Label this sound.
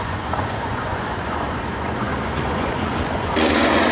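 airplane engine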